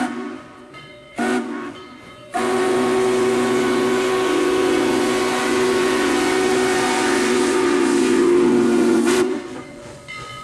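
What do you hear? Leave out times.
Southern Railway 4501, a 2-8-2 steam locomotive, blowing its chime whistle in the grade-crossing pattern as it approaches: long, long, short, long. The last long blast ends just before the engine reaches the crossing, over the steady ringing of the crossing signal's bell and the noise of the oncoming train.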